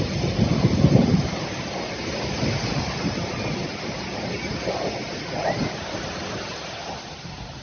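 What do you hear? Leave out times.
Aircraft flying past.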